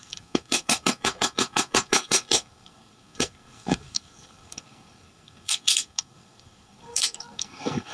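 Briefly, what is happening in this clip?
Metal clicks and knocks of an 1851 Navy cap-and-ball revolver being reassembled and handled, parts fitting together in irregular clacks.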